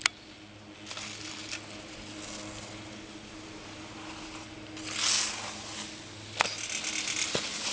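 Outdoor ambience of a ski course on a camcorder's microphone: a steady low hum with a few sharp clicks. A hiss swells about two-thirds of the way through and again near the end, as a mono-ski scrapes across the snow past the camera.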